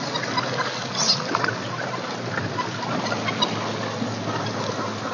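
A large flock of seabirds, gannets among them, feeding over a bait ball: many short, harsh calls scattered over a steady wash of water and wind.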